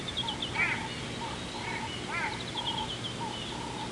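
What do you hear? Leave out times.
Wild birds calling at a watering hole: many short chirps and calls, one after another, with some honking, goose-like calls among them.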